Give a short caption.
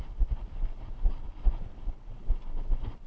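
Mountain bike ridden fast over a rough dirt and grass trail, heard from a camera on the rider: a continuous low jolting and wind buffeting on the microphone, with many quick knocks from bumps.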